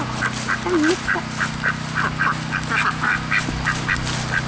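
Duck quacking in a quick run of short quacks, about three or four a second, over a steady low hum.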